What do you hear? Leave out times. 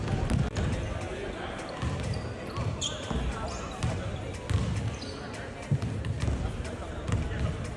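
Basketballs bouncing on a hardwood gym floor in irregular thumps, with people talking indistinctly in the background.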